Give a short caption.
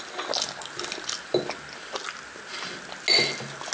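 A person chewing and eating pancakes with strawberry jam, with a metal spoon clinking and scraping against a saucer.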